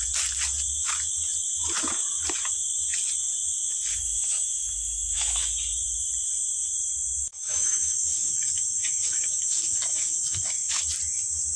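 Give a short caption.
Steady, high-pitched chorus of tropical forest insects, with irregular footsteps and brushing through leaves on a wet trail.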